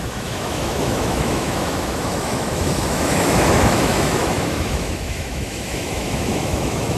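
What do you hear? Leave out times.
Ocean surf breaking and washing up a sandy beach.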